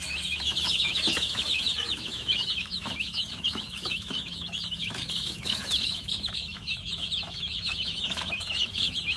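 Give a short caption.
A flock of young chicks peeping continuously: a dense chorus of many overlapping short, high cheeps.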